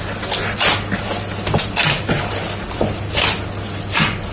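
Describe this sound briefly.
Soft yeasted poğaça dough being kneaded by a hand in a thin plastic glove in a plastic bowl.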